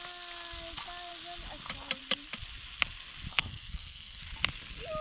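Eggs and tomato sauce frying with a steady sizzle in a metal pan over a wood fire, a spoon clicking against the pan several times. A steady pitched tone sounds in the first second and a half, and a short falling call just before the end.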